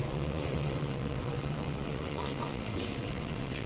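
City bus engine running with a steady low rumble as the bus sits at the stop and begins to pull away, with two short sharp sounds a little under a second apart about three seconds in.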